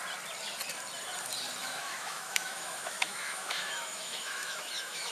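Birds chirping and calling over a steady outdoor background, with two sharp clicks about halfway through.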